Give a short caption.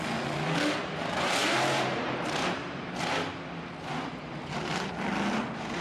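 El Toro Loco monster truck's supercharged V8 engine revving hard, surging up and falling back again and again as the truck is driven around the arena and launched off a ramp.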